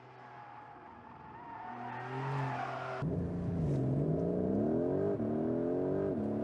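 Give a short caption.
Porsche 911 Carrera GTS flat-six engine accelerating hard, its revs climbing and dropping back through a series of upshifts, in several spliced clips.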